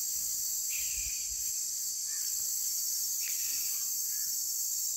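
Steady, high-pitched shrilling of an insect chorus, crickets or similar, with a few faint short chirps scattered through it.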